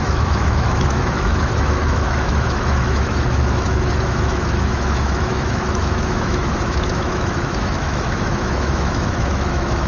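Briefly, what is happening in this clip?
Small garden pond waterfall splashing steadily into the pond, with a low rumble underneath.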